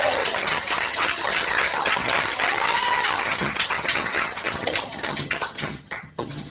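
Audience applauding, with a single voice whooping about three seconds in; the clapping thins out and dies away near the end.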